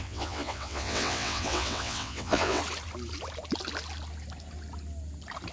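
Fish splashing and churning at the surface of a pond as they take floating feed pellets, with a steady low hum underneath.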